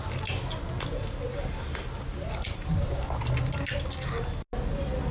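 Wet squishing of sea-snail meat being worked out of its shell with a small metal fork, with a few sharp clicks of the fork against the shell.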